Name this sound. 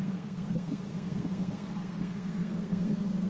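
diesel engine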